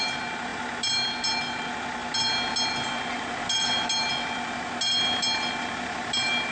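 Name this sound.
crossing bell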